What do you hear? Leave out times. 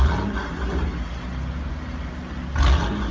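BMW F82 M4's twin-turbo inline-six through an Armytrix valvetronic exhaust, blipped repeatedly in quick free revs, each rising sharply and dropping back, with the engine idling between them. Revs come in bursts.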